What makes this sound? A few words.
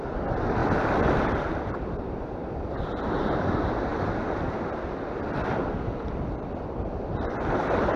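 waves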